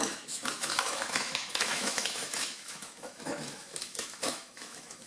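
Plastic packaging crinkling and rustling as a cardboard parts box is unpacked: a dense crackle of many small clicks, busiest in the first couple of seconds.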